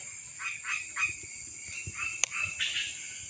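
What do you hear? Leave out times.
Night swamp chorus of frogs calling in many short repeated notes over a steady high-pitched insect drone.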